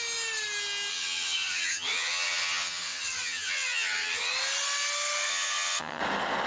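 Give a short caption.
A power drill's motor whining, its pitch sagging and recovering again and again as the bit bogs down in rusted screws.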